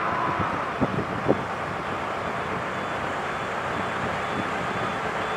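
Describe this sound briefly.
Steady wind noise on the microphone.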